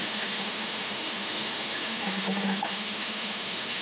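Water running steadily from a bathtub tap, an even hiss that starts about a quarter of half a second in.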